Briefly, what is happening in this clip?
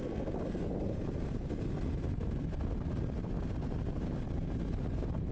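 Arctic Cat CrossCountry 9000 Turbo snowmobile under way, its turbocharged four-stroke engine running steadily with wind rushing over the microphone.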